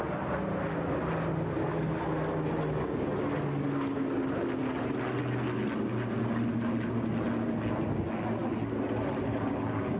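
Piston engines of a B-17 Flying Fortress and a de Havilland Mosquito in a display flypast: a steady propeller drone whose pitch drops about three and a half to four and a half seconds in.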